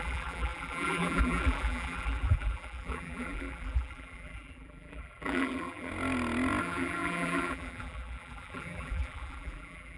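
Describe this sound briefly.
Motocross dirt bike engine heard from the rider's helmet, revving hard down the straights and dropping off the throttle into the corners several times, with wind and track rumble underneath.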